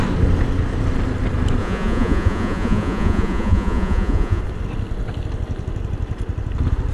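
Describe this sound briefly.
Yamaha Lander 250 motorcycle riding along a road, engine running steadily under wind rush on the bike-mounted microphone.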